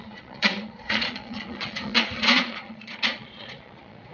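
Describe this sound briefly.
Steel construction hand cart clanking and rattling as it is tipped and wheeled over concrete, with about seven sharp metal knocks from its frame and hanging chains.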